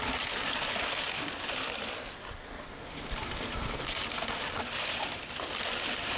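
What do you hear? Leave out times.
Mountain bikes passing close one after another on a dirt and gravel singletrack, each a short rush of knobby tyres crunching over the ground, with clicks and rattles from the bikes between passes.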